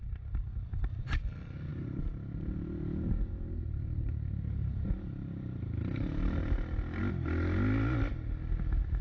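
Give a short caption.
Off-road racing engine revving up and easing off again and again as it is ridden, with a few sharp knocks along the way.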